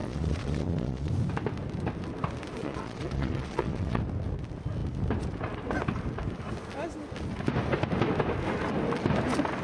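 Fireworks display: aerial shells bursting in a dense, continuous run of rolling booms, with many sharp cracks and crackle over them.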